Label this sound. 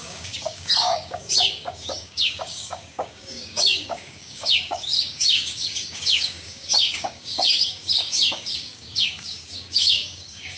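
bird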